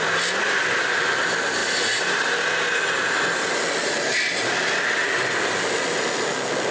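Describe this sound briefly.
Dodge van engine running with its air cleaner off, the intake noise loud through the open throttle body as water is sprayed into it to burn off carbon.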